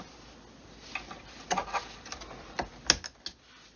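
Irregular small sharp clicks and scrapes of a metal pick working at a retaining ring on the roller shaft of a Cricut Maker cutting machine, prying the ring out of its groove on the shaft.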